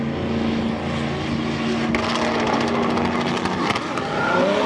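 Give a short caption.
Drift cars sliding sideways in tandem, engines held at high revs with the pitch wavering up and down as the throttle works. There is a steady hiss from the spinning tyres underneath.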